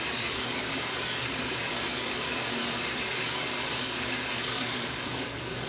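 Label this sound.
torch flame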